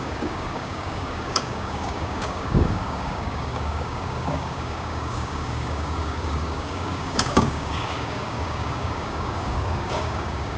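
A steady low mechanical hum with a few sharp clicks and knocks from parts being handled in the engine bay. The loudest knocks come about two and a half seconds in and about seven seconds in.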